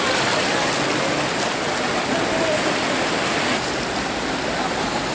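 Fast-flowing floodwater rushing and churning down a flooded street: a steady, unbroken rush of water. Faint voices can be heard behind it.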